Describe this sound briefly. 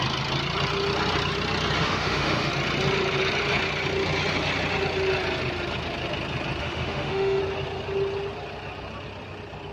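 Farm tractor's diesel engine running steadily at work, hauling a loaded sand trolley.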